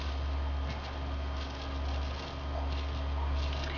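Coarse glitter sprinkled by hand onto a glue-coated cardboard carton box and a plastic tray, faint and light, over a steady low background hum.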